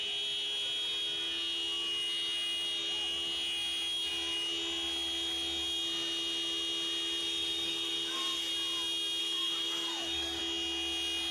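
Car horns held down in one long, steady, loud blast with two fixed tones, with faint shouting underneath.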